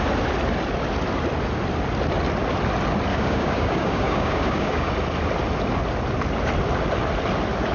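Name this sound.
sea waves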